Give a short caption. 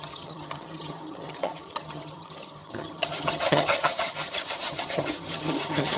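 Tap water running into a stainless steel sink and splashing over a plastic vacuum cleaner floor nozzle as it is rinsed and turned under the stream.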